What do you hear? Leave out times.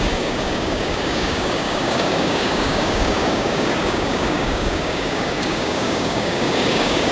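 Shallow ocean surf washing up over the sand and swirling around, a steady wash of water, with wind buffeting the microphone in irregular low gusts.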